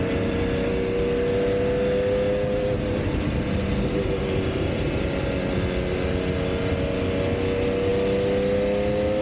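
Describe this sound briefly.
Porsche 956 Group C race car's twin-turbocharged flat-six at racing speed, heard from inside the cockpit.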